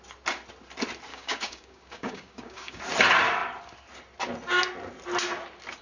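Footsteps and handling noises: a string of short knocks and clicks as wooden racks and a cardboard box are touched, with one louder scraping rustle about three seconds in and a couple of brief squeaks around five seconds.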